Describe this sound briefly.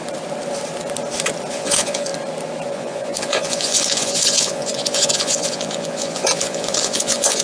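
Thin soda-bottle plastic being handled and pressed into place.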